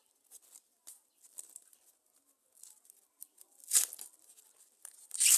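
Green husks being torn back and stripped from a fresh maize cob by hand: scattered light rustles, one sharp tear about three and a half seconds in, then a dense crackling rip near the end.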